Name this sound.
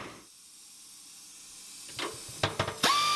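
pneumatic wrench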